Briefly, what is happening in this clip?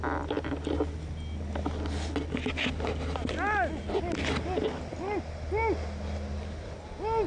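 Muffled, untranscribed voices and knocks and rustles from a hand-held camera pole being handled, over a steady low rumble.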